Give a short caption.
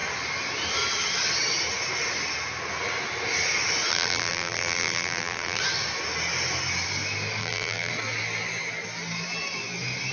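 Electric RC drift cars sliding on a polished tile floor: the tyres hiss and squeal on the smooth surface while the electric motors whine up and down in pitch with each burst of throttle.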